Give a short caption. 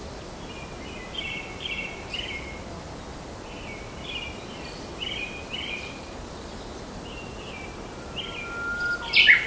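Birds chirping over a steady hiss.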